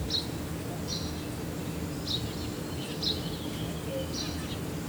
Soundscapes > Nature
Burdocia dawn
Soundscape recorded in the early hours of the morning, from the window of a room on the first floor of a house in the Ferrara countryside, surrounded by a large green park. The recording was made using a ZOOM H1n handheld recorder with a windscreen. Many biophonic sounds can be heard:
pheasants;
doves;
fluttering and flapping sounds;
cuckoos;
crickets;
frogs;
crows and magpies
Other anthropophonic sounds are:
sounds of farm machinery in the background in the distance (mostly, I think, water pump engines extracting water from canals/ditches for irrigating fields);
a sound of a distant plane passing by over our heads;
Processing:
Low pass filter;
gentle denoising (ReaFIR);
volume boost
ambience, ambient, birds, field-recording, freesound20, italy, nature, outdoor, summer